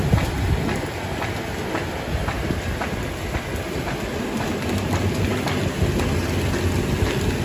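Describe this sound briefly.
Electric-motor-driven shredder chopping dry sugarcane stalks fed in by hand: a steady, loud machine hum with a continuous rattle of sharp clicks and knocks from the cane being cut.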